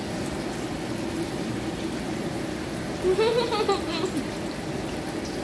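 Oil sizzling steadily in a pan of frying bok choy. A short hummed "mmm" comes a little past the middle.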